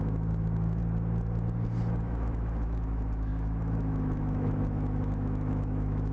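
Maserati MC20 Cielo's 3-litre twin-turbo V6 running steadily at low revs while the car is driven slowly.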